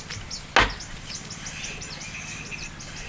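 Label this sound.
wood knock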